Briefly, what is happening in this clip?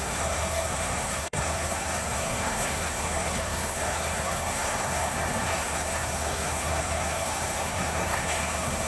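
Truck-mounted concrete pump's engine running steadily during a concrete pour, a constant low drone.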